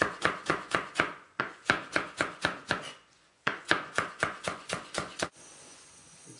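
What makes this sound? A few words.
knife chopping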